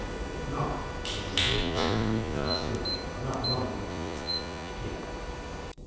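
Four short, high beeps from a roll feeder's touch-panel control screen as its buttons are pressed, after two short hisses about one and a half seconds in, over a steady low hum.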